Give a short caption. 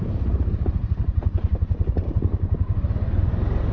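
Can-Am Defender HD7 side-by-side's single-cylinder engine running as it drives and pushes snow with a front-mounted steel plow.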